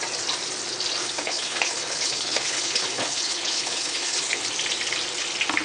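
Ridge gourd and pointed gourd pieces sizzling in hot mustard oil in a non-stick wok while a wooden spatula stirs and scrapes them, with a few light knocks of the spatula against the pan.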